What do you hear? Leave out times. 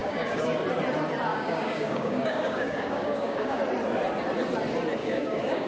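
Crowd chatter: many people talking at once in overlapping conversations, steady throughout.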